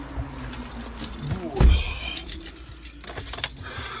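Someone getting into a car: rustling and small clicks as he settles into the seat, a heavy thump of the car door shutting just under two seconds in, then keys jangling.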